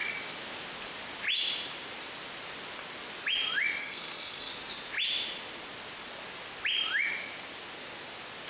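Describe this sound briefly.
A bird calling a regular, unhurried phrase: one sharply rising whistled note.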